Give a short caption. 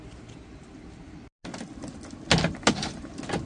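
Scattered light knocks, clicks and scrapes of hands handling things.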